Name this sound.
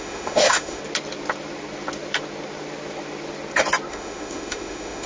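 hand mixing batter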